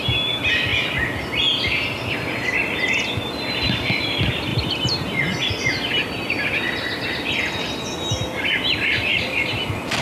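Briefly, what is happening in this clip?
Songbirds chirping and singing in a dawn chorus, many short overlapping calls.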